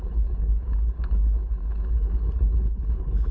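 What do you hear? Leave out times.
Wind buffeting an action camera's microphone on a mountain bike riding a rocky dirt track, a heavy steady rumble, with tyres crunching over gravel and scattered rattles and knocks from the bike.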